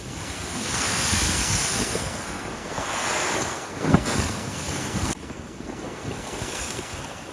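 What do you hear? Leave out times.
Choppy lake waves sloshing and breaking, with wind buffeting the microphone.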